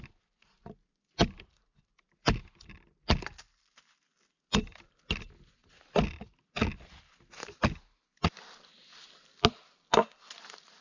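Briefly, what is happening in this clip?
Axe chopping wood.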